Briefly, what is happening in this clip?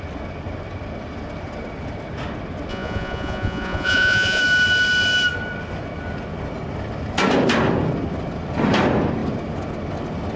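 TEM2 shunting diesel locomotive with its six-cylinder diesel engine running steadily as it hauls a train of tank cars slowly closer, the engine growing gradually louder, with a few faint wheel clicks.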